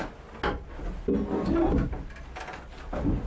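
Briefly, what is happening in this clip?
Old wooden attic boards being torn up: irregular creaking and scraping of wood.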